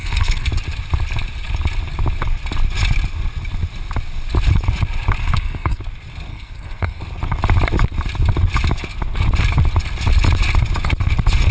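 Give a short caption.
Wind buffeting the microphone with the rattle and knocking of a downhill mountain bike running fast over a gravel road and rough trail.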